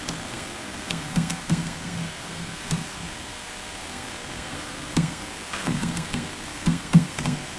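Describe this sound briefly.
Typing on a laptop keyboard: scattered, irregular soft knocks and clicks over a steady hiss.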